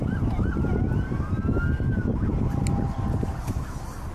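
Emergency vehicle siren, switching from a fast yelp, about three rises a second, to a long rising wail and back to the yelp, over a steady low rumble. It grows quieter toward the end.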